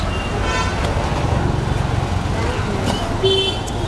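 Street traffic noise: a steady low rumble, with two brief high-pitched horn toots, one about half a second in and one shortly before the end.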